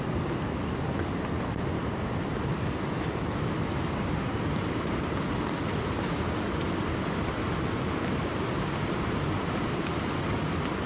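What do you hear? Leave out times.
Steady, even rush of a fast-flowing, swollen river, with a few faint clicks.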